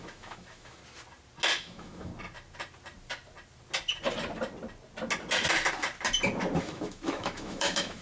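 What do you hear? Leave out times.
Handling noises from someone moving objects out of shot.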